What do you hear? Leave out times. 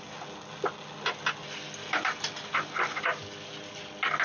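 A spatula stirring beef and vegetables through thick sauce in a non-stick frying pan: quiet, irregular clicks and scrapes against the pan over a faint sizzle of the gravy cooking.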